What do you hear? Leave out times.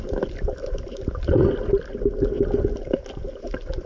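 Muffled underwater sound picked up by a camera in its waterproof housing: water sloshing and gurgling against it.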